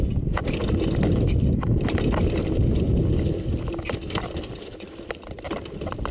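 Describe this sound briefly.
Mountain bike ridden fast downhill on a dirt trail: a steady low rumble of tyres on dirt and wind on the microphone, with sharp knocks from the bike over bumps now and then.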